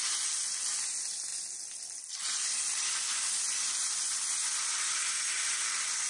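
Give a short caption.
Beef roast searing in hot oil in a cast iron skillet, sizzling loudly to build a crust.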